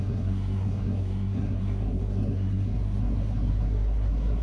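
A car engine runs steadily, heard from inside the cabin as a low, even drone. There is a light click near the end.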